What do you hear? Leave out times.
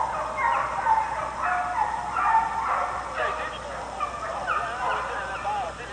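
A pack of hunting hounds baying and bawling in the woods, many voices overlapping almost without a break.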